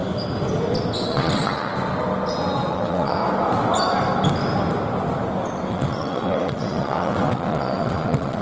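Basketball game sounds in a large indoor hall: sneakers squeaking in short high chirps throughout, the ball bouncing, and players' voices calling out.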